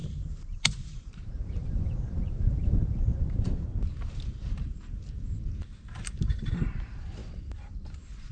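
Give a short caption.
Wind rumbling on the microphone during outdoor fence work.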